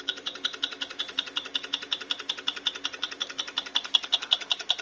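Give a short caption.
Homemade transistorless PC fan motor running at low voltage, about 7 volts.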